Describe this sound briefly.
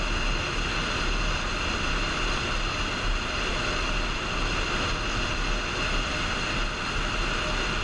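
Motorcycle cruising at steady speed: the engine runs evenly under heavy wind rush and rumble on the microphone.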